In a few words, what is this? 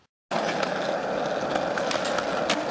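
skateboard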